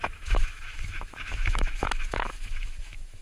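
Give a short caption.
Propain Tyee enduro mountain bike ridden down a leaf-covered trail: a steady rumble of tyres and wind on the helmet camera with a steady buzz above it, broken by frequent sharp knocks and rattles as the bike hits bumps.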